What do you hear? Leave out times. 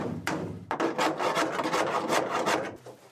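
Hammer knocking on the edge of a wooden V-berth panel to seat it in place against the hull foam.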